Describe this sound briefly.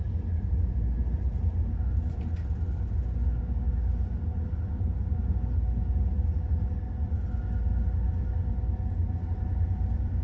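MTR Airport Express train running at steady speed, heard from inside the carriage: a continuous low rumble from the wheels and track, with a steady whine from the traction motors.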